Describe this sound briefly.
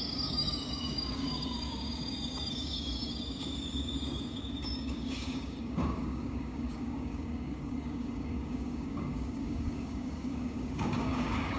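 London Underground S7 Stock train running into the platform and slowing to a stop. A heavy rumble eases off as it slows.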